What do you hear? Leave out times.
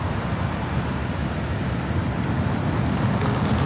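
Steady city street traffic.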